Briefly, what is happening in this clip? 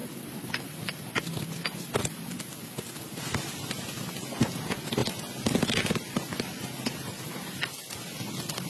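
Hands working loose soil around wooden sticks.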